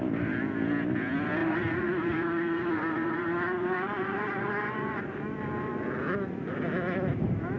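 Three-wheeled ATV engine revving hard as it races over a dirt track, the engine note holding high and wavering with throttle, dipping briefly about five seconds in and again about six and a half seconds in.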